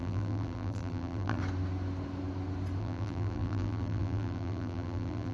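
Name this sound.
spatula and pan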